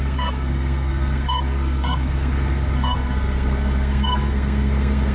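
Five short, single key beeps from a Soundstream car stereo head unit as its buttons are pressed, coming irregularly about a second apart. Underneath is a steady low hum from the running car.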